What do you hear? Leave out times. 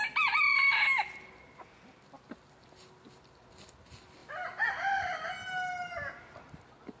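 Roosters crowing.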